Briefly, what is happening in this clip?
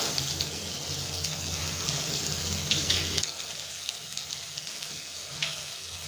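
Chopped okra sizzling in hot oil in a pan while a spatula stirs and scrapes it in quick, repeated strokes.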